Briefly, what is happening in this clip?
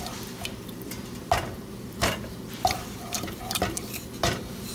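Wooden spoon stirring and mashing spinach into thick cooked toor dal in a metal cooker pot.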